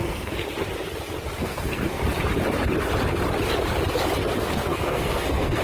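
Gusty wind buffeting the microphone over the rush and slap of lake water along the hull of a small sailboat under sail.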